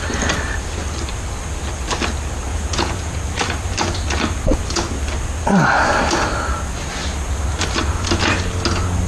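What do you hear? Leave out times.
Scattered light metallic clicks and taps of tools and parts being handled on a Suzuki RM250 two-stroke engine's cylinder.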